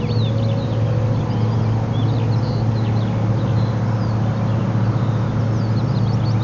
Pause Cellos
A circle of 24 wood and steel cello bodies and drums with extra long necks. each has one string.Distant cattle grid and Cumbrian sheep.